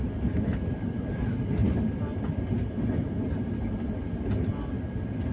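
Express passenger train running at speed across a river bridge, heard from inside the coach: a steady low rumble of wheels on rails, with a few faint clicks and a faint steady high tone above it.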